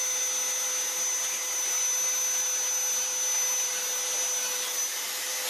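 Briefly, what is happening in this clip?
Handheld electric die grinder with a rotary carving burr running steadily with a high whine and hiss as it grinds into a wooden carving.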